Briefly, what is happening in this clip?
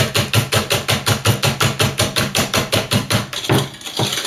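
Wire whisk beating eggs and sugar in a glass bowl.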